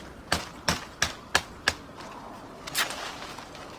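Sheath knife chopping into a wooden branch to shape a hook: a run of about five sharp knocks roughly three a second, then one more about three seconds in.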